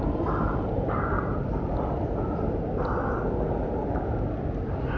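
Loud, steady rumbling noise from a handheld phone microphone carried at a brisk walk.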